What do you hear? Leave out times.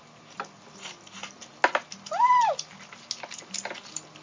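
Table sounds during a meal.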